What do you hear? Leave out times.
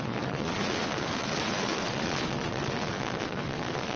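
Storm wind blasting across a phone's microphone: loud, continuous rushing noise with no letup.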